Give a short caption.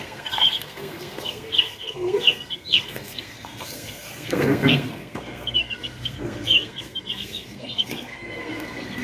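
Young chicks peeping: many short, high peeps with a sliding pitch, coming in quick clusters.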